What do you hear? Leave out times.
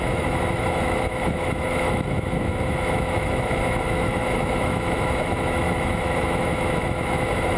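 Motorcycle cruising steadily at highway speed: a constant engine drone under loud wind and road rush, with no changes in pace.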